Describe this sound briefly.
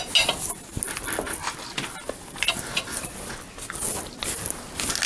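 Table eating sounds: a metal fork and spoon clink sharply against a china plate several times.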